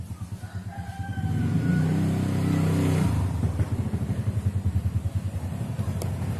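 Engine running nearby, swelling over the first few seconds and then holding at a steady level with an even pulsing beat. A brief crowing call sounds about a second in.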